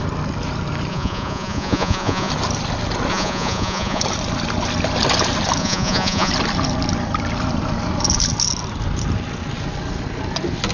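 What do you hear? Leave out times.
Honda 30 hp four-stroke outboard motor running steadily at slow trolling speed, a constant hum.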